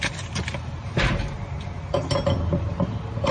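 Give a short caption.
Metal clinks and knocks as a mower blade is handled on its spindle.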